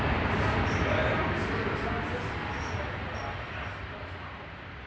brass band rehearsing in the pub in Liben.